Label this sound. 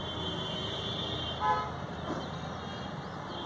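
vehicle horn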